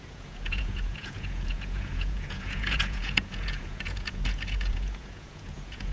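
Wind rumbling on the camera microphone, with scattered crackles and rustles of dry weeds and snow, busiest in the middle and thinning out near the end.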